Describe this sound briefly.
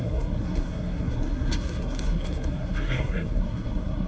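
Engine running at a steady drone, with two constant hum tones over a low rumble. Short patches of faint voices come through it a few times.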